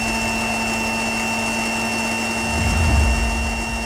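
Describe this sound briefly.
Electric mixer grinder running at full speed with a loud, steady high whine, its steel jar held shut by hand.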